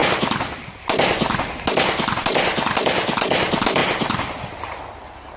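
Seven shots from a locally made 30 bore (7.62×25mm Tokarev) pistol, fired one at a time about half a second to a second apart, each followed by an echo that dies away about a second after the last shot.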